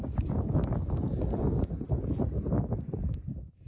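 Wind buffeting a handheld phone's microphone, an uneven low rumble with a few faint clicks, dropping away shortly before the end.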